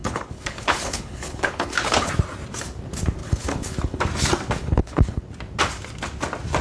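Objects being handled and put down on a table: a string of knocks and thuds, the loudest a few near the middle and one near the end, with rustling in between.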